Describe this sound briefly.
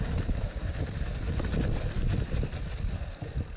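Mountain bike ridden over a rough trail: a continuous rumbling rattle of tyres and frame over dirt and stones with scattered knocks, and wind buffeting the camera microphone.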